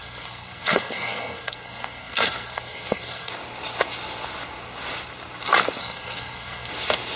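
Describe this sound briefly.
Knife blade cutting and knocking twig stubs off a wooden hiking staff.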